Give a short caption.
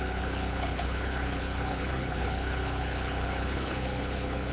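Small gasoline engine of a Split-Fire 2265 log splitter running steadily.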